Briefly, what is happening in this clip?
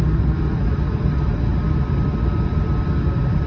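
Airbus A220-100 cabin noise in flight: the steady rush and low rumble of airflow and the Pratt & Whitney PW1500G geared turbofan engines, with a faint even engine whine over it, heard from an economy seat.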